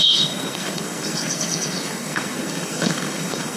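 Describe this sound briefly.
A songbird calling outdoors.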